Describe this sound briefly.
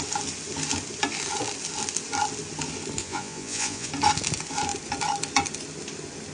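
Crushed almonds frying in oil in a non-stick pan with cumin, ginger and green chilli, sizzling steadily while a wooden spatula stirs them, with frequent clicks and scrapes against the pan.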